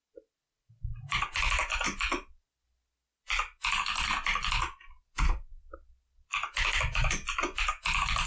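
Computer keyboard typing: quick runs of keystrokes in several groups with short pauses and a lone key press near the middle, as a password is typed in and then typed again.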